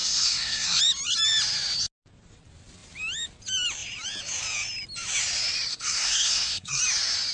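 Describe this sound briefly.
Nestling songbirds calling to beg, a dense chorus of high-pitched chirps that slide rapidly up and down.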